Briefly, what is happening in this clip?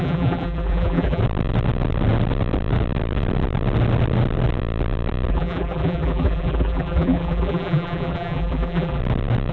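A vehicle's engine running while under way.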